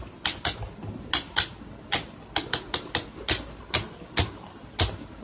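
Beyblade Burst spinning top clicking as it knocks against the side of a plastic bowl: sharp, irregular clicks, about two a second.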